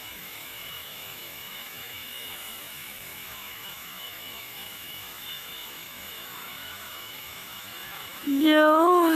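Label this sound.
insects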